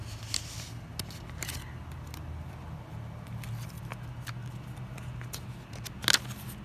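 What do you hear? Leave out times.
Pokémon trading cards being handled and slid into plastic card sleeves: light scattered rustles and small taps over a steady low hum.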